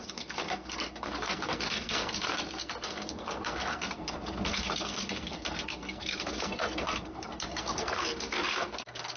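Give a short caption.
Twin-shaft shredder's cutter discs chewing through a printer's plastic housing: a continual run of sharp cracking, crunching and clinking as the plastic breaks apart.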